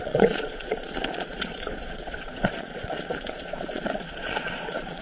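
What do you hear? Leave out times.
Underwater sound picked up by a camera in the sea.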